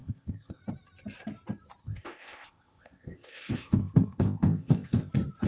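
Light tapping as tiles are bedded into place, irregular at first, then quicker and louder about three and a half seconds in at around five taps a second.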